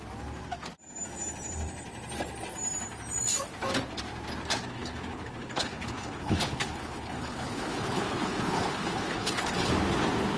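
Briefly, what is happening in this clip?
Automated side-loader garbage truck at work: the diesel engine revs as the hydraulic arm lifts and tips wheeled carts into the hopper, with repeated knocks and clanks from the carts and arm, and air-brake hiss.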